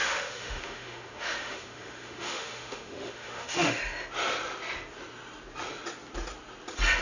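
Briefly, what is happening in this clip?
A person breathing hard in irregular puffs during exercise, with scattered low knocks of movement.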